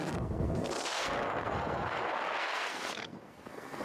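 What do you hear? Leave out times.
Rushing wind buffeting the camera microphone of a speed flyer in fast flight, loud and gusty.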